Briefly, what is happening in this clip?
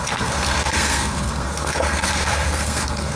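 A long-handled rake splashing and scraping through shallow muddy water and sodden leaves in a ditch, in irregular strokes.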